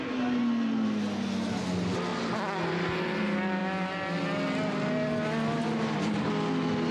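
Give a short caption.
Several 2-litre Super Touring racing cars, among them a Volvo S40, running hard at racing speed, their engines revving and overlapping with pitch rising and falling through the gears.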